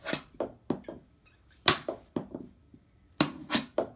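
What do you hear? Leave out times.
Mini hockey stick stickhandling a small ball on a hardwood floor: a dozen or so sharp taps and clacks of the stick blade on the ball and floor, coming in quick irregular clusters.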